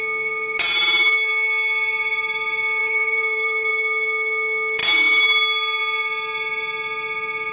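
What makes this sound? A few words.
singing bowl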